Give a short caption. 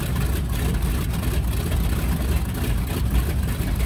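PBJ-1J (B-25J) Mitchell's Wright R-2600 twin-row radial engine idling steadily with its propeller turning, a dense, even low rumble.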